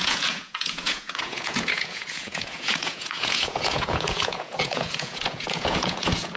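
Flexible aluminium foil duct and foil tape crinkling and crackling as they are handled, with irregular small crackles and rustles.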